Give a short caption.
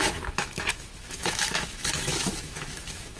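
Blocks of gym chalk being squeezed and crumbled by hand into a heap of chalk powder: dry crunching and crackling with sharp little snaps as pieces break.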